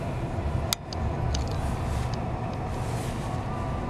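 Steady road and engine rumble heard from inside a vehicle's cab while it drives, with one sharp click a little over half a second in.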